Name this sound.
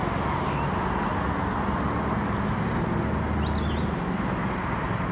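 traffic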